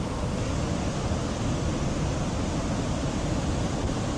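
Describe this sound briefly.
Dam release water rushing through the spillway gates and churning into whitewater in the river below, a steady, unbroken rush of falling water.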